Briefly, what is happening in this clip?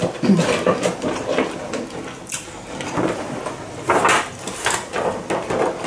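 A person chewing a fresh spring roll with herbs close to the microphone.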